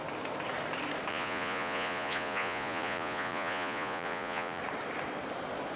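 An audience applauding, a steady patter of many hands clapping, with a couple of sharper, louder claps about two and a half seconds in.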